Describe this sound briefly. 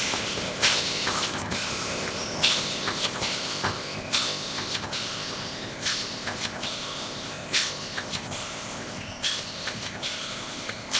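Hydraulic paper plate making machine running through its cycle.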